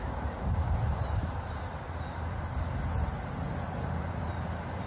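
High-pitched insect trilling that comes and goes in stretches of about a second, over a steady low rumble that swells briefly about a second in.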